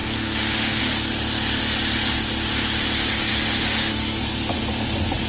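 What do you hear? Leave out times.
Podiatry rotary nail drill running with a steady low motor hum while its burr files a toenail.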